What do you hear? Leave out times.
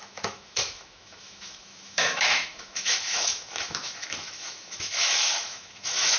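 An overhanging end of self-adhesive Velcro strip being cut and handled.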